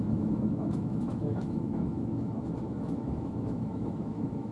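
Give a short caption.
Blackpool Corporation tramcar 167 running along the track, heard from inside the wooden saloon. There is a steady low rumble of wheels on rails and running gear, with a few faint clicks.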